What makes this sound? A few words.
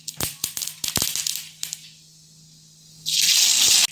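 frying oil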